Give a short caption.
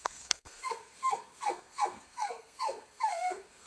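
Cairn Terrier whining.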